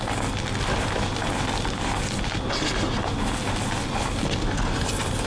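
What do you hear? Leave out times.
Hands crushing reformed gym chalk into a heap of loose chalk powder: a continuous soft crunching and crumbling, broken by a few sharp cracks as chunks snap.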